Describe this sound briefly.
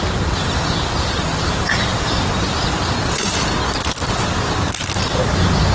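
Outdoor backyard ambience: a steady low rumble with a few sharp clicks and taps.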